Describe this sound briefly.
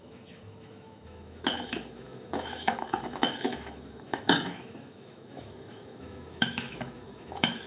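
A metal spoon stirring melted butter, sugar and honey in a stainless steel saucepan, clinking and scraping against the pan in irregular strokes.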